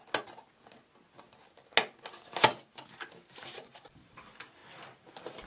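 Handling noise as packaging is moved about on a table: a few sharp taps and knocks, the loudest about two seconds in and again just after, with soft rustling between.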